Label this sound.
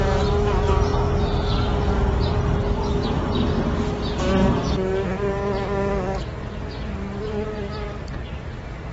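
bee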